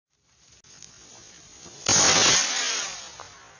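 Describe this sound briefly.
Firework sky rocket with an anar fountain tied on top.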